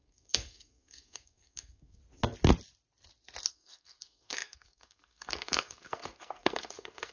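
Foil-lined vacuum-sealed coffee brick being torn and cut open, in short crinkly tearing strokes that turn into a denser run of crinkling near the end. A single loud knock a little under three seconds in.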